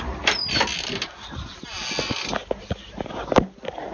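Handling noise from a handheld phone camera: rustling and scattered clicks and creaks, with one sharp knock about three and a half seconds in.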